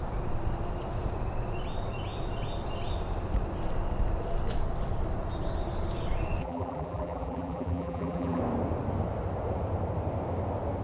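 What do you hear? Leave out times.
Steady rush of road traffic, swelling and easing as vehicles pass.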